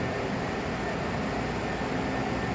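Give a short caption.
Steady hum and hiss of Chicago "L" rapid transit cars standing at an underground subway platform, their air-conditioning and equipment running.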